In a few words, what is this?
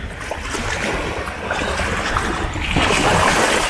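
water splashing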